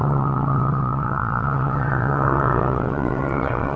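A vehicle engine idling steadily: an even, low hum.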